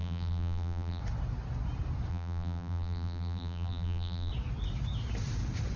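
Outdoor ambience: a steady low rumble with small birds chirping, a quick run of high chirps starting about three seconds in.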